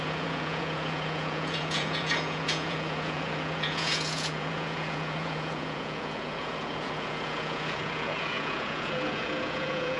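Heavy diesel engine idling steadily, with a few clicks and a brief hiss about three and a half seconds in. A higher engine tone joins near the end.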